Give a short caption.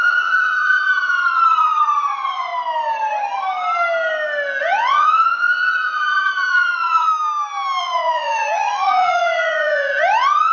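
Fire engine and rescue ambulance sirens in wail mode.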